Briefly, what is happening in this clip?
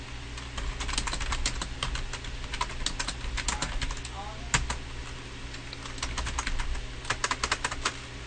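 Typing on a computer keyboard: quick runs of keystrokes with two short pauses, over a steady low hum.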